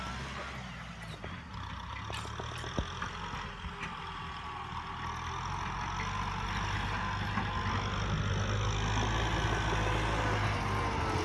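Tractor diesel engines running steadily, growing louder in the second half.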